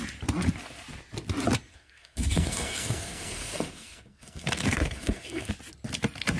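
Box cutter slicing along the packing-tape seam of a cardboard box: scraping at first, then a steady hiss for over a second as the blade runs down the tape. Near the end the cardboard flaps are pulled open with a few sharp rustles.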